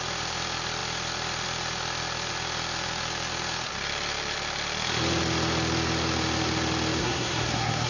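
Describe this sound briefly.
Small hobby electric motor on a model well-drilling rig running steadily, spinning a screw auger down into sand.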